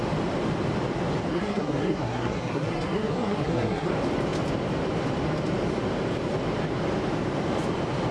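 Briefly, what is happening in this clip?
Steady cabin noise of a Boeing 747-8 in flight: an even, unbroken rumble and hiss from the airflow and engines, with a few faint clicks.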